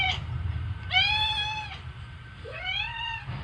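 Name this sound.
cat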